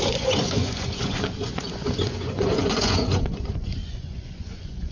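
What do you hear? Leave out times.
Chickens calling several times, each a short cry that rises and falls, over wind rumble on the microphone. Between the calls come knocks and scrapes from a shovel and wheelbarrow.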